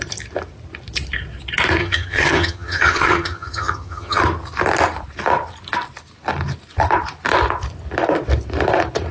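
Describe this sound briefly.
Close-up biting and crunching of brittle baked-clay shards, a steady run of sharp crackles as they are chewed.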